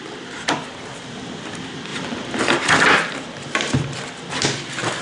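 Crinkling of a thin polythene wrapper being pulled off a leather ring-binder planner: a single click a little under half a second in, then a loud rustle about two and a half seconds in and a few shorter crinkles after.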